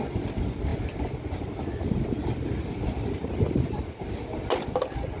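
Indian Railways sleeper coaches rolling past as the train pulls out of the station: a steady low rumble of wheels on rail, with a sharp clank about three-quarters of the way through.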